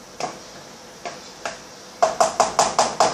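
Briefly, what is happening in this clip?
Kitchen clatter of dishes and utensils: scattered sharp knocks and clinks.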